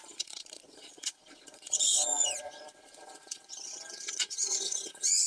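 Pencil scratching marking lines on wooden boards along a steel try square, in several short strokes with squeaky edges, and a sharp tap of the square on the wood about three-quarters of the way through.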